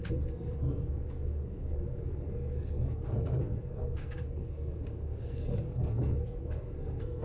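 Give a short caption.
Moving train heard from inside the passenger carriage: a steady low rumble with a constant hum, broken by a few short clicks and knocks.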